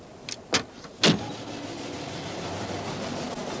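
Train carriage at a platform: three sharp knocks, the loudest just over a second in, then a steady rushing rumble that slowly grows louder as the train gets under way.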